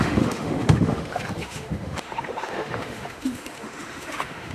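Choppy wind-blown lake water slapping and splashing against a canoe's hull in an irregular patter, with wind gusting on the microphone.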